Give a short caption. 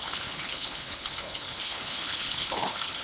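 Sliced onions sizzling and crackling in hot refined oil in a kadai as they are dropped in for frying.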